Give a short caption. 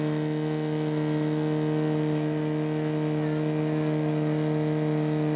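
Portable fire pump's engine running steadily under load, pumping water to two hose nozzles at full jet.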